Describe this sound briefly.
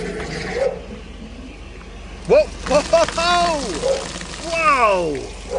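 High-pressure drain jetter running, water rushing steadily through the pipe as the whip-hose nozzle works on the blockage.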